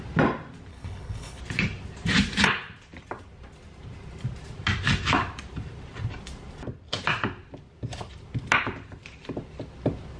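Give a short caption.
Kitchen knife slicing apples on a wooden cutting board: irregular knocks of the blade striking the board, in short clusters with pauses between.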